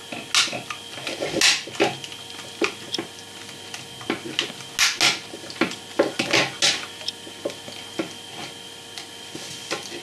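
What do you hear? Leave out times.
Sharp plastic clicks and light taps, scattered irregularly, as the two halves of an Apple MagSafe power adapter's case are handled and lined up over their clips.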